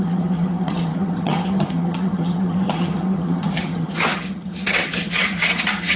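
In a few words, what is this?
spice grinder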